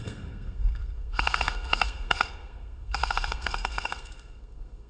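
Airsoft gun firing on full auto: a short burst and a couple of single shots, then a longer burst of about a second, with a rapid rattle of about fifteen shots a second. A rustling noise comes before the first burst.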